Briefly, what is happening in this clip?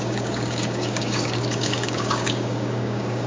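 Water poured from a plastic bottle into a crock pot of bean chili, trickling and splashing into the liquid. It comes in two spells.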